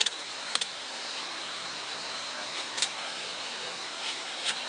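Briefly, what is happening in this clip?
Steady rush of a river.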